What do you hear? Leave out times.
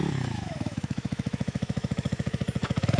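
Herald Maverick 125's single-cylinder four-stroke engine running steadily as the bike rides past.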